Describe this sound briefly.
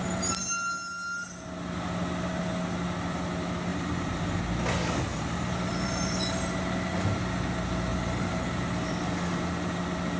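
Garbage truck running stationary at the curb.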